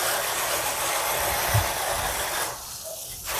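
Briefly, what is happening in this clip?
Garden hose spray nozzle spraying water onto an air conditioner's outdoor condenser coil to wash the dirt out of it.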